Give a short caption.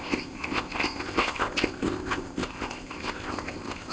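Close-miked chewing of a mouthful of cold buckwheat noodles with grilled pork and pickled radish: wet mouth sounds with many small irregular crunches and clicks.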